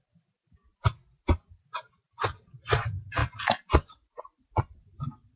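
A run of short, irregular rustles and scuffs in grass, a dozen or more, coming close together in the middle, as a hand puppet is moved through the grass next to a plastic ball.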